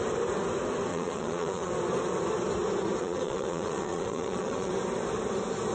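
Many honeybees buzzing in a steady drone at the hive entrance, some fanning their wings to signal the colony's new home and, the beekeeper thinks, to spread pheromones.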